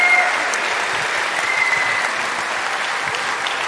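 Large audience applauding: dense, steady clapping.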